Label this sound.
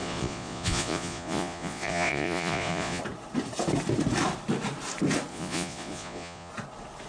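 plastic handling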